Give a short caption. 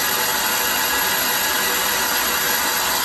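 Citizen M20 CNC Swiss-type lathe running: a loud, steady, even rushing noise with no pauses.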